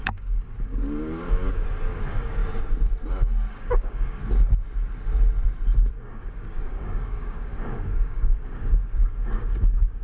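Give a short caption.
Enduro dirt bike engine running over rough off-road terrain, heard from a first-person GoPro, with a heavy steady low rumble of wind and bumps on the microphone and a few sharp knocks.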